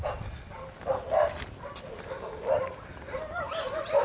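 A dog whining and yipping: a few short, faint high-pitched cries, then a wavering whine near the end.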